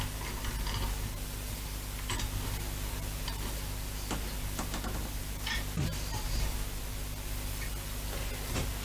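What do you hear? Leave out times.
Metal parts of a small homemade bending jig being handled and set down on a workbench.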